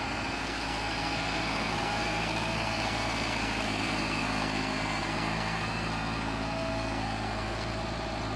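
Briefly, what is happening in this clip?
Dewan farm tractor's diesel engine running steadily under load as the tractor drags a rear levelling blade through sandy soil.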